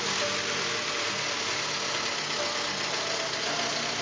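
Volkswagen 1.9 L ALH four-cylinder turbodiesel running steadily at idle moments after its first startup since being swapped into a 2004 Jetta TDI wagon.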